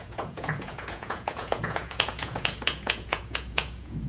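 Audience applauding, with many separate claps heard distinctly, stopping shortly before the end.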